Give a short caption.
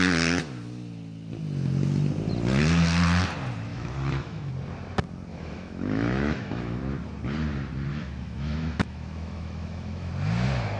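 Dirt bike engines on a motocross track, the engine note climbing and dropping as the throttle opens and shuts.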